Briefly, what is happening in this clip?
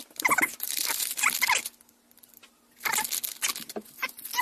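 Plastic packaging of a Nanoblock set being opened and handled.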